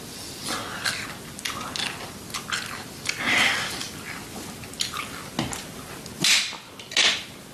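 A person chewing and biting into food: soft, scattered crunching and mouth noises, with two louder, noisy sounds a little under a second apart near the end.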